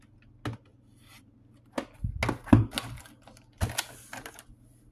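Plastic VHS tapes and cases being handled and set down: scattered sharp clicks and knocks, bunched together in the middle.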